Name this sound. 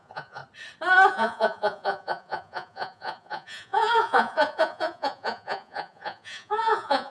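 laughter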